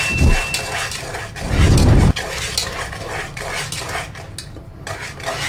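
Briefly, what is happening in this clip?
Wire whisk stirring a thick egg-yolk custard filling by hand, scraping and clicking against the sides of a pan.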